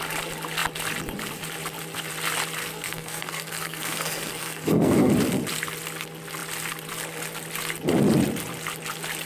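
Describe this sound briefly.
Chicken pieces deep-frying in hot oil.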